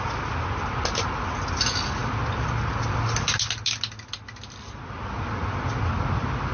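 Light metallic clinks and taps of spray cans being handled, over a steady low hum. A quick cluster of clinks comes about halfway through, after which the background hum drops away for a second or two.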